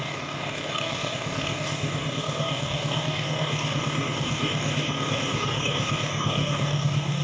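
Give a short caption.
A box-nose diesel-electric locomotive approaching and passing with its engine running.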